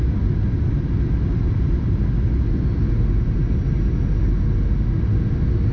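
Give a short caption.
Steady deep rumble of a Boeing 737-800's CFM56-7B turbofan engines and rushing air heard inside the passenger cabin, with faint steady whines above it.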